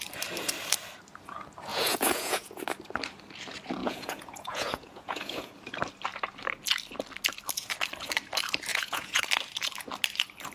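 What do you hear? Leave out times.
Shells of large red prawns cracking and crackling as they are peeled apart by hand close to a clip-on microphone, with chewing. Dense small clicks run throughout, with a few longer, louder stretches.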